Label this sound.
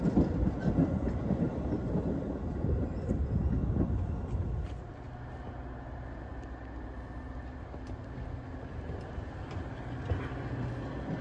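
train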